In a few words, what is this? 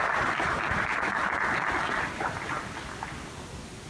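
applause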